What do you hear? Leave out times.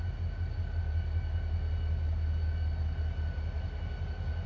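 Two Norfolk Southern diesel locomotives approaching at low speed, their engines giving a steady, heavy rumble.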